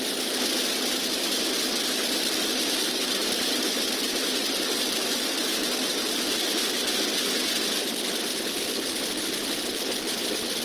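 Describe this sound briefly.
Drag-racing funny car engines running at a steady idle, a loud continuous harsh noise with no revving.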